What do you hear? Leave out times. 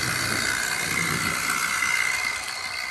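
Tri-ang OO gauge Bulleid 'Spam Can' Pacific model locomotive running around the layout: its electric motor gives a steady high whine over the rumble of wheels on the track. The replacement motor is a little noisy but running well.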